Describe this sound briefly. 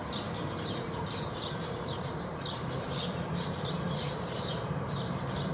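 Many small birds chirping and twittering without a break, a dense chatter of short high calls, over a steady low background noise.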